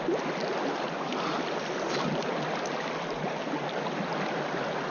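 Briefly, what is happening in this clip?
Fast-flowing river current, a steady rushing wash of water.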